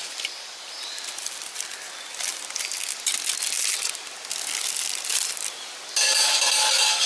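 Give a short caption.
Irregular rustling and crinkling handling noise as a folding stainless-steel fire stand is set up and loaded with pine cones and kindling.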